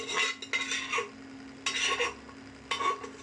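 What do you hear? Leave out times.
Metal spoon scraping and knocking against the inside of an aluminium pressure-cooker pot as boiled pulses are tipped out into a kadai.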